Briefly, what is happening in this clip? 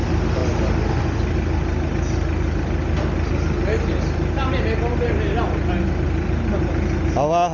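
Mitsubishi Delica 4x4 van's engine idling steadily in a workshop.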